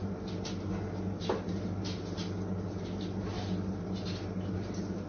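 Basting brush swept around the buttered sides of a cast iron skillet, a few soft, scratchy swishes at uneven intervals over a steady low hum.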